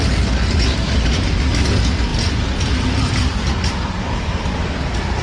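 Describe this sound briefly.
Passenger train hauled by an electric locomotive passing close at speed: a steady rumble of steel wheels on the rails with a rapid, uneven clatter of clicks.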